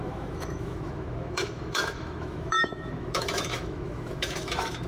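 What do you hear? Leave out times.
Sharp metal clanks and clinks, with rattling and scraping, from a Toyota Hilux front strut being taken apart. The coil spring, held compressed in a spring compressor, and the shock absorber knock against each other and are set down.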